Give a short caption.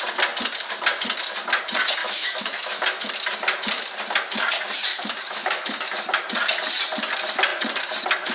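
Old Benz stationary engine running steadily, its moving parts making a rapid, even metallic clicking.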